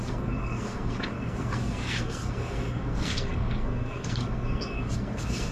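A person chewing a soft bread roll, with irregular smacking mouth sounds. A low steady hum runs underneath.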